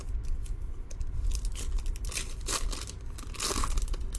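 Foil trading-card pack torn open by hand, the wrapper crinkling in a run of crackly rips, loudest about two and a half and nearly four seconds in.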